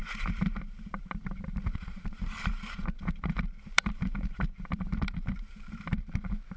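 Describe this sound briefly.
Skis scraping and chattering over firm snow on a fast downhill run, with wind rumbling on the camera's microphone.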